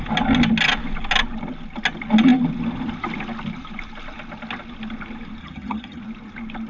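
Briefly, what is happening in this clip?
Water lapping and slapping irregularly against the bow of a Rooster 8.1 sailing dinghy under way.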